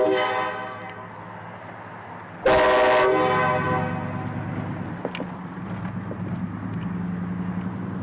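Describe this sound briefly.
Nathan Airchime K5LA five-chime air horn sounding six short, loud blasts, each a full chord that starts abruptly and fades quickly.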